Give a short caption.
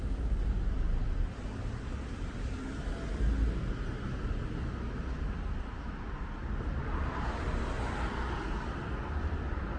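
Steady road traffic noise: cars and other vehicles passing on a busy multi-lane road. Engine and tyre noise swells a few times as individual vehicles go by.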